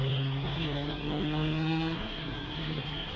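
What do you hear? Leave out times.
Peugeot 206 S16's 2.0-litre 16-valve four-cylinder engine, heard from inside the cabin while driven hard on a track.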